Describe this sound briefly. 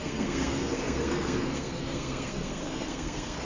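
Steady road-traffic noise from passing vehicles.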